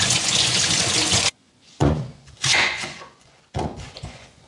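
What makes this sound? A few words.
kitchen tap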